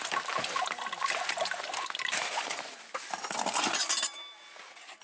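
Metal camp cookware clinking and clattering as nested pots are handled and pulled out of a cloth stuff sack. The clatter stops about three and a half seconds in.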